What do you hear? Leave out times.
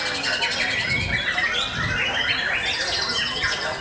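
Caged white-rumped shamas singing over one another: a dense, unbroken tangle of quick whistles, sweeping notes and rapid high trills.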